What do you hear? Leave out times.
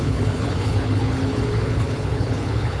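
Motor-vehicle engines running steadily in a low rumble.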